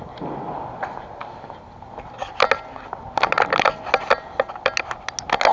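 Airsoft gunfire in close quarters: after a quiet stretch, a run of sharp, irregular cracks begins about two seconds in, about a dozen over three seconds.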